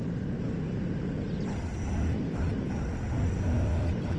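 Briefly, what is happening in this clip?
JCB 4CX backhoe loader's diesel engine running steadily as the rear backhoe arm digs and shifts earth. A few sharp knocks from the bucket and arm stand out.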